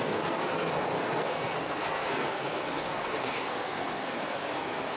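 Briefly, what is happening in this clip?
A JR East E129 series electric train passing close by, its wheels clicking and clattering over the rail joints.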